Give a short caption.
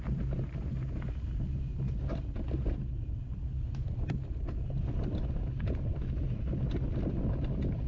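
Mountain bike riding a dirt forest trail, heard through a camera carried with the rider: wind rumbling on the microphone, with frequent knocks and rattles from the bike jolting over roots and bumps.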